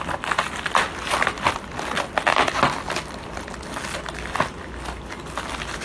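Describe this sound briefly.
Thin clear plastic takeout food container being handled and opened: irregular crinkling and crackling of the plastic lid and tray.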